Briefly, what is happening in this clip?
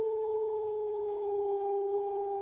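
Long, drawn-out wolf-style howls held at one steady pitch, one after another with only a brief break between them.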